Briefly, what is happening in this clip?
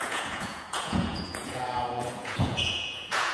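Table tennis rally: the plastic ball clicking sharply off the bats and the table in quick exchanges, with short high squeaks and voices in the hall.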